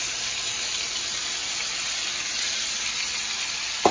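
Marinated boneless chicken pieces sizzling steadily in hot oil in a frying pan as they are scraped in from the bowl, with a sharp knock near the end.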